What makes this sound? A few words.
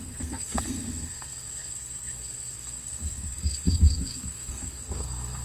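insects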